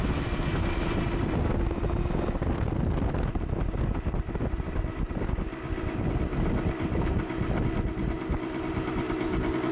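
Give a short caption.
Suzuki TSR motorcycle engine running steadily under way, with wind rumble on the microphone.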